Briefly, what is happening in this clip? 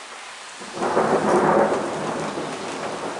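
Steady rain hiss with scattered raindrop ticks.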